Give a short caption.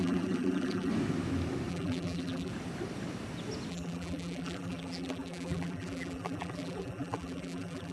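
Outdoor ambience with birds singing: scattered chirps.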